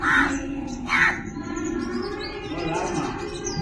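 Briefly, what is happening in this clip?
Crows cawing outdoors.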